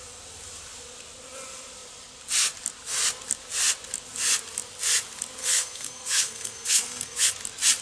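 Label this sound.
spray bottle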